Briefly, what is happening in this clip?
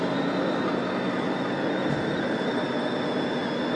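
Radio-controlled model trucks and a model tractor running, their engine sound modules giving a steady engine-like drone over the chatter of a crowded exhibition hall.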